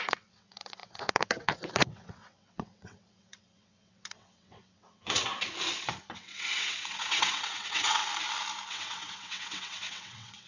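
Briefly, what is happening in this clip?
Gravelly paydirt poured from a bucket into a plastic gold pan: a few handling knocks and clicks.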